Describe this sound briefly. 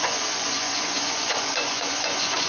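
Food sizzling as it fries in hot ghee in an aluminium pot, while a slotted metal spatula stirs and scrapes it, with frequent irregular clinks of metal against the pot.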